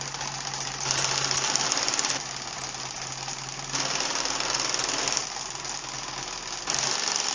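Electric motor spinning a test drum, with the two rubber wheels of an aluminium RC jet main landing-gear leg rolling on it: a steady whirring hum with a hiss, louder in stretches of a second or so.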